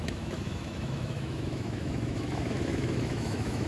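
Engines rumbling close by as a lifted pickup truck drives past and sport quads run nearby, a steady low rumble that grows a little louder toward the end.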